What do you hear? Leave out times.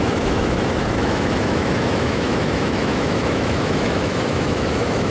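Creek rapids rushing over boulders.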